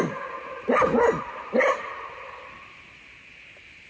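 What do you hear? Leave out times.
A dog barking.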